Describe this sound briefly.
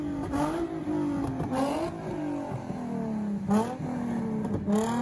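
Nissan 350Z's V6 engine revving as the car rolls slowly past.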